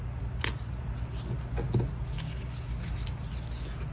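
Paper die-cut stickers handled and swapped, with light rustles and a few soft clicks over a steady low hum.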